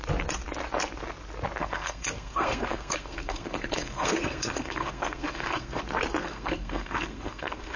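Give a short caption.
Close-miked chewing and biting: a person eating a spicy, saucy stew with chopsticks and taking bites of a flatbread. Many wet mouth clicks and smacks come at an irregular pace throughout.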